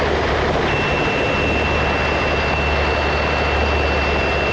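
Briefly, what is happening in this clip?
Cessna 152's four-cylinder Lycoming engine and propeller droning steadily in flight, heard in the cockpit.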